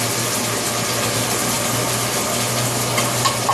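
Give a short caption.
Food sizzling steadily in a metal pot on the stove, with a few short clinks and knocks of a spoon and utensils against the pot.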